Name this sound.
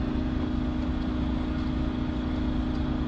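engine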